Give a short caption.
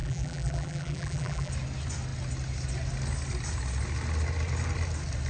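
Off-road vehicle engines running and revving.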